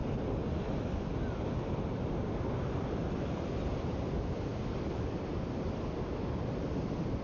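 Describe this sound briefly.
Rough sea surf breaking and washing against shore rocks, a steady rush of water, with wind rumbling on the microphone.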